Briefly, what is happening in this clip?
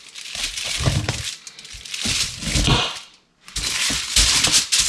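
Tearing and crinkling of wrapping material such as kitchen foil or packaging, in loud irregular bursts.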